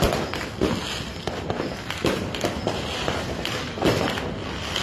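Fireworks going off: a run of sharp bangs and crackles at uneven intervals, the loudest about four seconds in.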